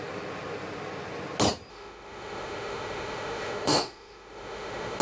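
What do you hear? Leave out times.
Three sharp hammer blows on a handled steel punch set on a red-hot knife blade on an anvil.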